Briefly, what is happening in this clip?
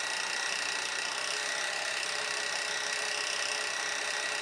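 Siruba 737K industrial overlock sewing machine running steadily at high speed, a continuous mechanical whir with several high steady tones, as it overlocks the edge of a knit tape and folds it into a tube.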